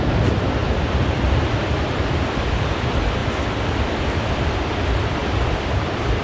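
A rocky creek rushing over small rapids: a steady, even roar of white water.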